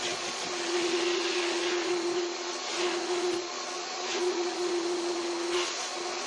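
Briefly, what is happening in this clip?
Canister vacuum cleaner running with a steady motor whine while its hose nozzle is worked over fabric sofa upholstery. The suction hiss swells and eases as the nozzle moves across the cushions.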